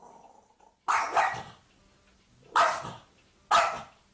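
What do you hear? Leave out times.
A small dog barking: a few short, separate barks.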